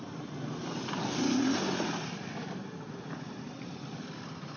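Motorcycle engine running, with one louder rev about one and a half seconds in.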